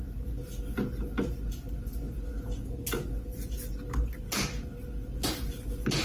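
Light plastic clicks and knocks as the arm of an Osmo Mobile smartphone gimbal is handled, turned and folded. There are about half a dozen scattered, irregular clicks, the strongest near the end.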